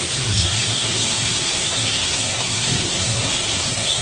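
Chili paste frying in oil in a wok, sizzling steadily as sliced vegetables are tipped in; the paste is cooked to the stage where its oil separates.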